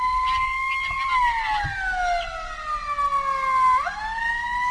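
Emergency vehicle siren wailing: one tone holds high, slides slowly down over about three seconds, then climbs quickly again about four seconds in. A low background rumble runs underneath.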